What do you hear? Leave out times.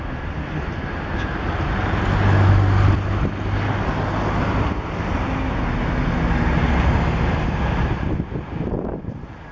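Low rumble of an Airbus A380's four jet engines on final approach, mixed with wind buffeting the microphone. The loudness rises and falls unevenly.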